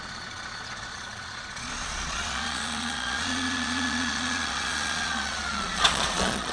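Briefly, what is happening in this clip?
Front-loader garbage truck's diesel engine revving up and down as it works its hydraulic forks.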